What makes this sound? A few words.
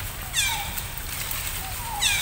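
animal call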